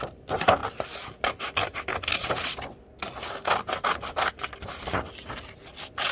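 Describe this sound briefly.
Scissors cutting through construction paper: a rapid, irregular run of short snips.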